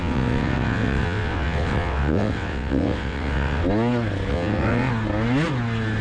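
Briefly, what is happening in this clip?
A KTM 150 XC-W's single-cylinder two-stroke engine being ridden on a dirt trail, revving up and dropping back over and over as the throttle is opened and closed.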